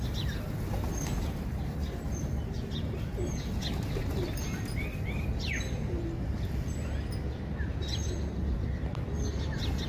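Flock of pigeons taking off with a burst of wing flapping at the start, followed by scattered short high bird chirps and a few soft pigeon coos.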